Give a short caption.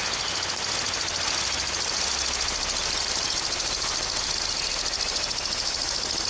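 Outdoor background ambience: a dense, high-pitched hiss with a fast, even pulsing.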